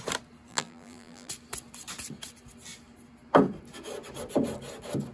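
Irregular rubbing and scraping strokes on the finished wood of a piano leg, with a few knocks; the loudest knock comes about two-thirds of the way in.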